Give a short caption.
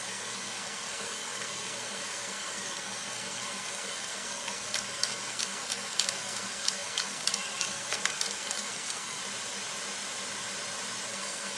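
KitchenAid stand mixer running steadily at medium speed, its wire whisk whipping egg whites with a constant motor whir.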